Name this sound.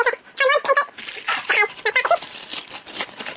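plastic bag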